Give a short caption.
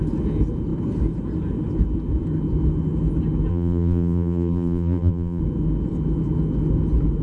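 Cabin noise of a Boeing 737-800 taxiing, heard from a window seat over the wing: a steady rumble from its CFM56 engines at taxi power.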